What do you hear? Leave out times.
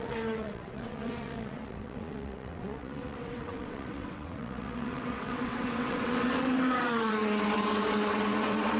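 Honda Civic Type R (FD2R) four-cylinder at high revs passing close by, its note dropping sharply in pitch as it goes past.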